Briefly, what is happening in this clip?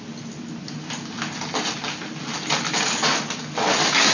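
A dog tearing and nosing at a gift-wrapped squeaky toy: the wrapping paper crinkles and rustles in repeated bursts.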